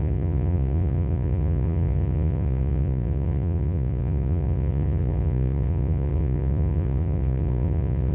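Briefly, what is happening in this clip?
Semi-truck driving at highway speed.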